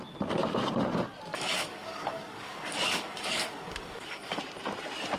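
Irregular clicks, taps and short rustling scrapes of hand work on lion dance heads.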